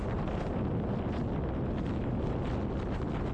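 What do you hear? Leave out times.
Steady wind buffeting on the microphone of a helmet-mounted camera, with a low rumble of air and road noise, from an electric motorcycle riding at highway speed, about 68 mph.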